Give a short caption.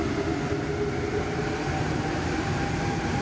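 Alstom NS-16 rubber-tyred metro train running through a tunnel, heard from inside the driver's cab: a steady, loud running rumble with a constant motor whine.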